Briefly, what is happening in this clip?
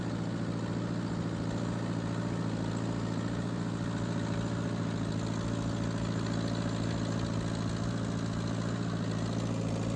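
Half-track tractor engine running at a steady speed as the tractor drives, heard close up from the tractor itself; the pitch holds constant throughout.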